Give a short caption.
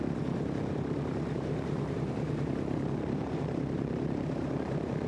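Grumman TBM-3E Avenger's Wright R-2600 fourteen-cylinder twin-row radial engine running steadily at low power on the ground, propeller turning, with a dense rapid firing beat that holds an even pitch and level throughout.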